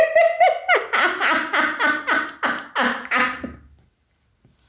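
A woman laughing: a run of about a dozen short laugh pulses, roughly three a second, that grow softer and stop a little past halfway.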